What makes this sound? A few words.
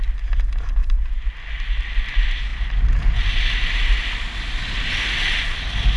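snowboard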